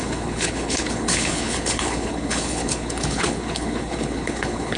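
Clear vinyl binder pocket and paper bills being handled as cash is tucked into the pocket: scattered light clicks and crinkles, over a low steady hum.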